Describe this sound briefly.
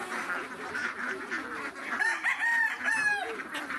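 A large flock of domestic ducks quacking non-stop, many calls overlapping into a dense chatter.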